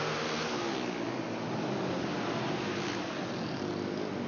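Several flat-track racing motorcycles running hard together on a dirt oval, their engines overlapping in a steady loud drone whose pitch dips a little about halfway through.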